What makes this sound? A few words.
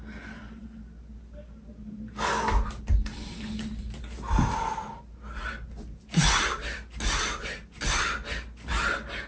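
breathing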